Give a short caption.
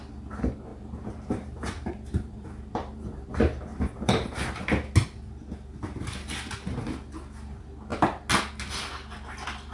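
Dishwasher drain pump running with a steady hum, overlaid by irregular gurgles, slurps and clicks as it draws water and air out of the sump.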